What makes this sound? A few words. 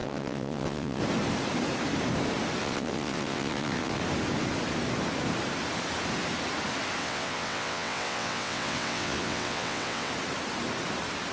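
thunderstorm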